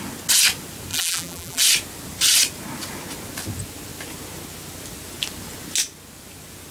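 Cold Steel Voyager folding knife slicing a hand-held sheet of paper: five quick cutting strokes about two-thirds of a second apart. Near the end a single sharp click as the blade is folded shut.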